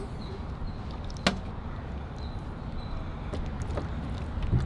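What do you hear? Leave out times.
Metal skewers clicking and clinking against a steel plate as marinated chicken pieces are threaded on.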